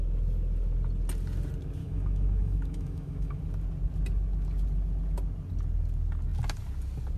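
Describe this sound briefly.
Car driving along a rutted dirt track, heard from inside the cabin: an uneven low rumble with scattered rattles and clicks as it goes over the bumps.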